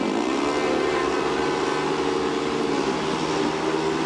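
Several speedway motorcycles, 500cc single-cylinder engines, revving hard together on the start line as the riders wait for the tapes to rise. The revs climb just after the start and are then held steady at a high pitch.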